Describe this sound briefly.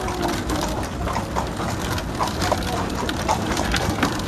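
Horse's hooves clip-clopping on a sealed road as it pulls a buggy, a quick run of irregular clicks over a steady low rumble.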